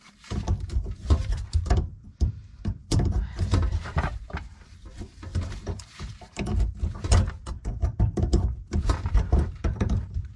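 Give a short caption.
Irregular knocks, clunks and handling noise from tools and metal parts while a mixer tap is being taken apart.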